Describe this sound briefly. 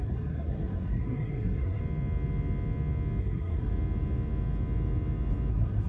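Airbus A320 jet engines spooling up to takeoff thrust.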